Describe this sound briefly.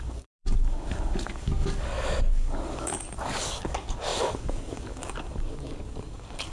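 Close-miked chewing and lip-smacking of a person eating spicy mutton intestine (boti) and khichdi by hand, a dense run of wet mouth clicks.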